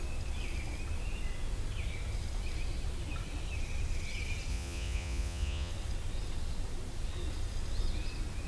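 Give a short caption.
Outdoor ambience of scattered bird chirps and short calls over a steady low rumble.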